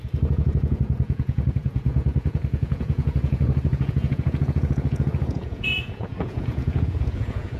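Small engine running steadily with a rapid, even pulse, with a brief high beep about two-thirds of the way through.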